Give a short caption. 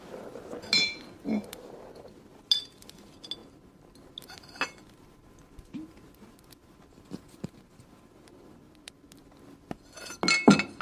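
Light, scattered clinks of small glassware being handled, each with a brief high ring.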